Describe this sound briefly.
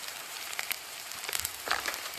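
Diced potatoes, sausage meat and onions frying in oil in a cast iron skillet: a steady sizzle with frequent small pops.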